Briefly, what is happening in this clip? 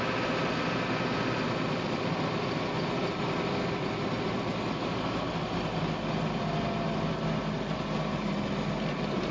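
Land Rover Series 109 with a transplanted Defender Td5 turbo diesel running steadily on the move, heard from inside the cab as an even engine drone with road noise.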